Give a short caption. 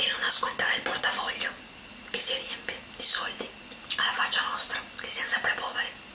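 A woman whispering in Italian, in runs of words broken by short pauses.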